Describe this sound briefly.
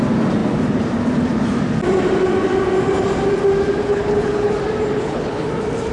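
Metro train in the station: a steady rumble.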